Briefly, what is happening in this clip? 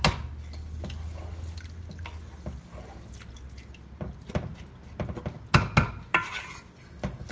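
Wooden spoon stirring stock and rice in an aluminium pot, liquid sloshing, with sharp knocks of the spoon against the pot several times.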